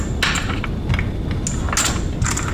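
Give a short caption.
Loose brass rifle cartridges clinking as they are picked out of a wooden tray and set in a row in a wooden magazine speed loader.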